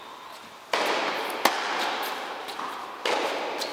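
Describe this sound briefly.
Tennis ball struck by rackets and bouncing on an indoor hard court in a baseline rally.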